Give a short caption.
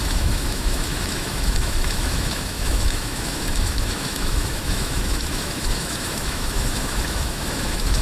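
Salmon fillet and vegetables sizzling in a pan on a camping gas stove: a dense, even hiss with small crackles, over a low, uneven rumble.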